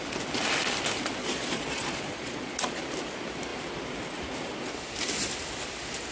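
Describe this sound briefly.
Dry twigs and leaves rustling as a bundle of dry sticks is gathered and handled, with sharp snaps of brittle twigs now and then.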